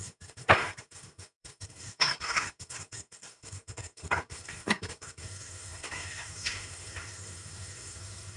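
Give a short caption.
Kitchen clatter of pots, lid and utensils clinking at the stove over a steady low hum.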